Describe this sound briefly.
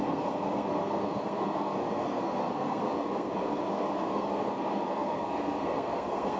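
Shin-Keisei 500-series electric train with nose-suspended traction motors running steadily, heard from the cab.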